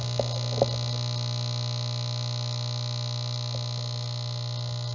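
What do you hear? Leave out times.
Replacement vintage Vox AC30 power transformer (from a circa-1970 AC30) in a 1964 Vox AC30 valve amp giving off a steady low humming, buzzing noise, more than expected, though no vibration can be felt and the amp performs fine; the cause is unknown. A few knocks come from the microphone being moved about near it.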